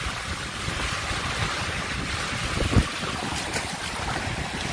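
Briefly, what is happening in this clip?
Small waves breaking and washing up a sandy shore, a steady surf hiss, with wind buffeting the microphone.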